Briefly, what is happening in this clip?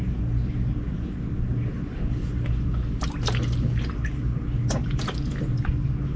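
A steady low machine hum.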